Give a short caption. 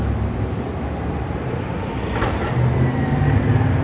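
Street traffic.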